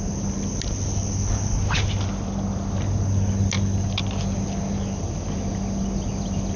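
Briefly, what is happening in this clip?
Spinning reel cranked steadily to retrieve a small inline spinner, a low whir that comes and goes, with a few sharp clicks. A steady high insect drone runs underneath.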